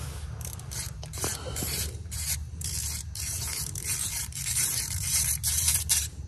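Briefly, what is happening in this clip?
Hand ratchet wrench turning bolts.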